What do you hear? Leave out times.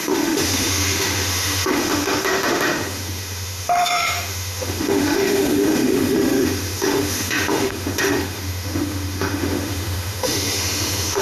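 Chicken pieces and peas sizzling as they fry in oil in a metal pot, with a metal slotted spatula scraping and clinking against the pot as they are stirred.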